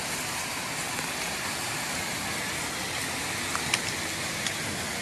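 Waterfall and whitewater creek rushing over rocks, a steady unbroken roar. A few faint clicks come about four seconds in.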